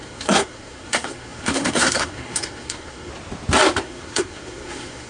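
Stored gear being rummaged through by hand: a run of sharp knocks and clanks of hard objects, with two louder ones about half a second in and just under four seconds in.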